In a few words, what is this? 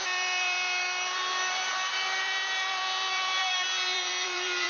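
router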